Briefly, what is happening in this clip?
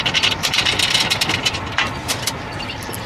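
Scattered light metal clicks, taps and rattles of kettle-grill hardware being handled and fitted.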